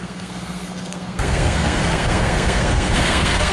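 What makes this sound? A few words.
wind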